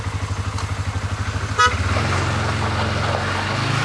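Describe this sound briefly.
Single-cylinder engine of a CFMoto CForce 550 ATV idling with an even, pulsing beat.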